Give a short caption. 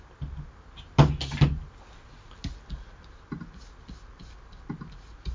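Hard plastic card holders being handled and set down on a table: scattered faint clicks.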